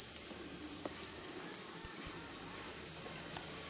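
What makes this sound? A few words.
insects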